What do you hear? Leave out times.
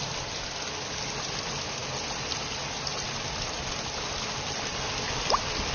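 Heavy rain falling steadily on a concrete rooftop.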